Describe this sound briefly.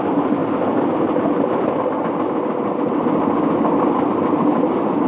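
Steady running noise of a moving passenger train heard from aboard, with wheels rumbling over the rails.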